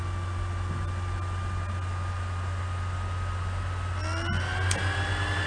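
Steady low electrical hum with faint thin whine tones over it, one of them rising slightly about three and a half seconds in; a single sharp click about four and a half seconds in.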